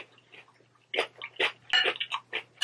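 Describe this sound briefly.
Metal spoon clinking and scraping against a glass bowl of taco salad.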